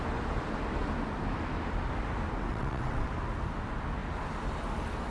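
Steady road traffic noise, a continuous rumble and hiss with no single car standing out.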